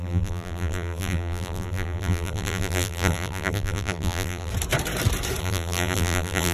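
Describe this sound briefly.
Heavy rain mixed with hail pelting the roof and windshield of a moving car: a dense, irregular clatter of hits over a low road and engine rumble.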